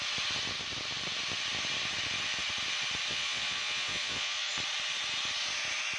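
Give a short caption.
Electric angle grinder running with an abrasive disc, grinding a small piece of PVC down thin.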